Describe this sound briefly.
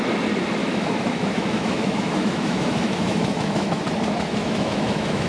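A Freightliner Class 66 diesel locomotive hauls a container freight train past at speed.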